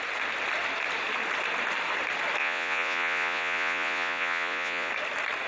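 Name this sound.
applause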